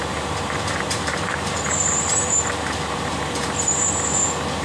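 Steady hiss and hum of an old film soundtrack with faint crackles. Two brief high-pitched chirps come about two and four seconds in.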